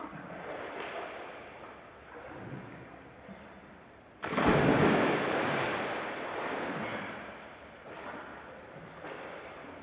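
Pool water splashing and sloshing as swimmers move about, with a sudden loud rush of noise about halfway through that fades over a second or two.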